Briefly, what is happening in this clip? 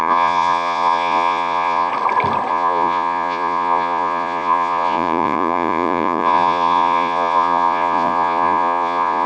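Scuba regulator breathing heard underwater.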